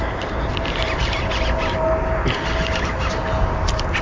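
Baitcasting reel being cranked against a heavy fish partly buried in weeds: a steady whir with faint ticking throughout.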